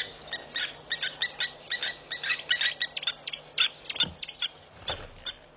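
Blacksmith lapwings (blacksmith plovers) giving rapid, sharp metallic 'tink' calls, several a second, alarm calls at a threatened nest. The calls thin out and stop about four and a half seconds in.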